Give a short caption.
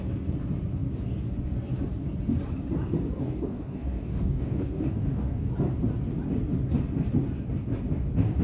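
Inside an EDI Comeng electric train running at speed, with a steady rumble of wheels on rail, a constant hum from the traction motors, and repeated clicks and clacks as the wheels cross joints and points.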